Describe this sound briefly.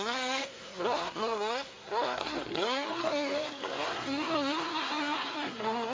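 500cc-class dirt bike engine revving hard through a launch and a steep hill climb, its pitch rising and falling again and again as the throttle is worked.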